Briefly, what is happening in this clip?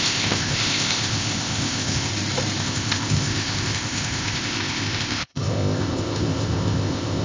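Marinated chicken pieces frying and sizzling in hot oil with onion and garlic, stirred now and then with a wooden spatula.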